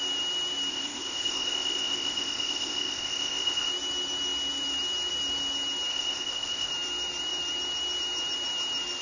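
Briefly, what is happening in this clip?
Cordless drill boring into a steel bar, running steadily under load with a high-pitched squealing whine.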